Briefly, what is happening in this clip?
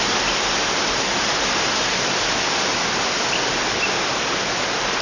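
Steady wash of sea surf breaking in a rocky cove, with a few low gusts of wind on the microphone.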